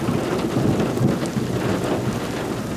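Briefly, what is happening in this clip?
Heavy thunderstorm rain, a loud, steady rushing noise with a low rumble, from the rain wrapping around a tornado.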